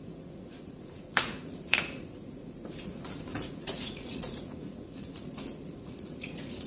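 Young raccoon's claws and paws clicking and tapping on the wet floor of an acrylic bathtub as it spins after its tail, with two sharper knocks about one and a half and two seconds in and a run of lighter clicks after.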